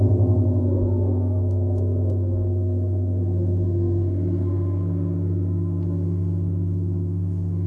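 Venus planet gong played with a soft mallet: a deep, long hum with several steady overtones, throbbing at first and then slowly fading.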